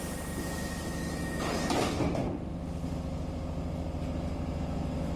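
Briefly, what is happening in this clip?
Stockholm Metro C6 subway car running on the track.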